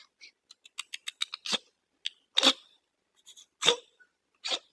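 A hand scratching a small dog's chest and belly: a run of quick faint clicks, then short scratchy strokes about once a second.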